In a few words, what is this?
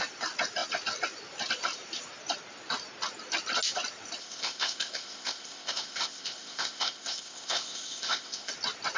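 aquarium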